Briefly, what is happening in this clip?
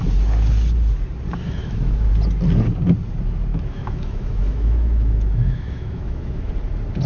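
Lada Niva Travel's 1.7-litre four-cylinder petrol engine running as the car crawls slowly off-road over rough, furrowed ground: a low, uneven rumble with occasional short knocks from the body and suspension.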